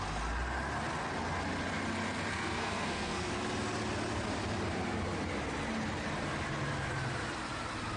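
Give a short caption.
UD concrete mixer truck's diesel engine running steadily.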